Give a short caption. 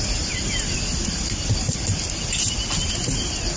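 Bamboo being split and trimmed with a knife: scattered sharp cracks and taps.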